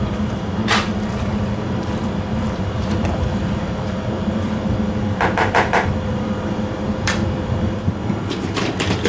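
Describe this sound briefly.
A silicone spatula mixing a thick pasta salad in a large plastic bowl.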